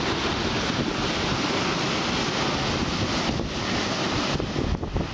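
Rough storm surf from a passing typhoon, breaking and washing over a rocky shore in a steady rushing roar, with strong wind buffeting the microphone.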